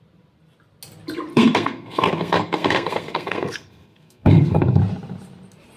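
Household objects being handled close by: a couple of seconds of dense clattering and knocking, then one loud thump about four and a half seconds in that dies away over a second or so.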